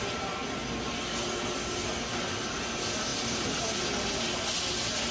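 Steady running noise of a CNC machining center and its auxiliaries: a continuous hum with a hiss over it. The hiss grows louder for a moment about three seconds in and again near the end.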